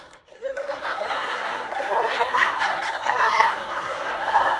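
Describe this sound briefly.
Sitcom laugh track.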